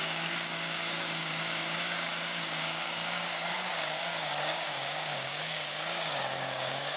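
John Deere farm tractor's diesel engine running hard under full load while pulling a weight-transfer sled. The engine note holds steady, wavers up and down about halfway through, then settles lower as it lugs against the sled.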